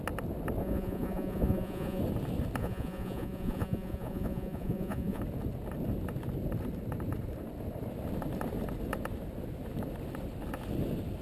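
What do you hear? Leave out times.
Onboard sound of a vehicle driving along a snowy track.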